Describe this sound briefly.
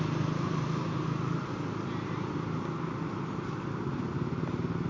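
Road traffic.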